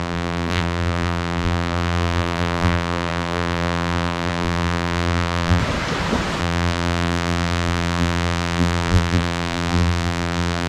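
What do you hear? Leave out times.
Steady rain hiss with a low rumble underneath and scattered faint ticks of drops.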